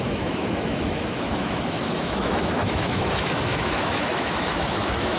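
Sea surf washing and breaking on a rocky shore, a steady rush of waves, with one brief knock about two seconds in.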